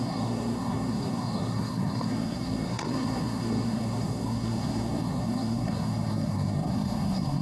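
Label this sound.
light aircraft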